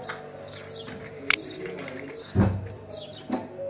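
Small birds chirping faintly in the background, with a low knock about two and a half seconds in and a couple of sharp clicks, as a steel saucepan is handled and a gas stove burner is lit.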